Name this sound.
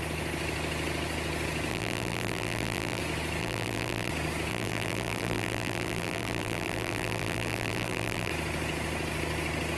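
band sawmill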